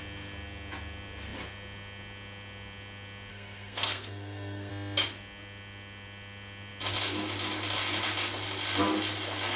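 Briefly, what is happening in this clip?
Electric arc welding.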